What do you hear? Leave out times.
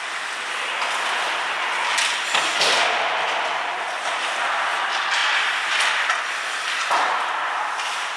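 Ice hockey play: skate blades scraping and carving the ice, with repeated knocks of sticks on the puck and occasional thuds against the boards.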